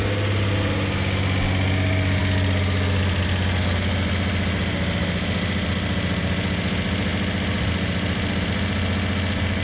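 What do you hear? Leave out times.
Datsun 280Z's freshly rebuilt L28 straight-six running steadily at a raised idle during break-in, with an even, unchanging drone.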